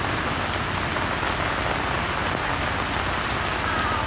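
Steady rain falling on a wet artificial turf pitch, with a single sharp knock about two and a half seconds in.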